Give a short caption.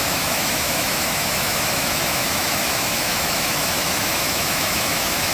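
Waterfall, the steady rush of falling water.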